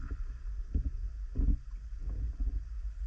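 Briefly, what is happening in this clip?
Underwater noise from a camera in a waterproof housing carried by a swimming freediver: a steady low rumble with irregular swishes and knocks of water moving past.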